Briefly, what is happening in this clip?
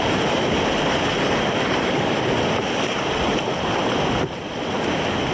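Steady rush of breaking surf and churning sea water around the kayak and the rocks, with wind buffeting the microphone. The rush dips briefly a few times.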